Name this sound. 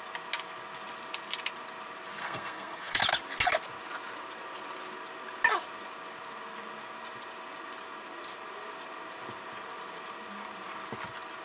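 burp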